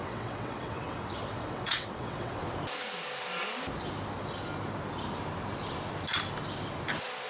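Two sharp wooden clacks about four seconds apart: the ball of a maple Sweets Homegrown kendama landing on the wooden ken during tricks.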